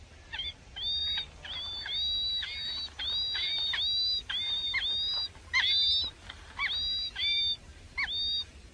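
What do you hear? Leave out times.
Songbird nestlings begging.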